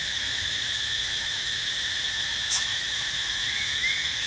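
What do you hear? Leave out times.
Insects droning steadily in a continuous high two-pitched hum, with a few light clicks and rustles.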